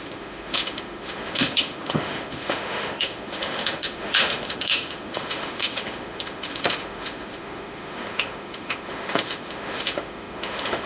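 Plastic joints and parts of a TFC Toys Phobus transforming robot figure clicking as its legs are folded by hand: irregular clicks and clacks, with the loudest snaps between about three and five seconds in.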